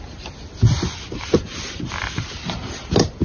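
Fabric being handled and smoothed on a table, with a few soft knocks; the loudest comes near the end, as a clothes iron is picked up and set down on the fabric.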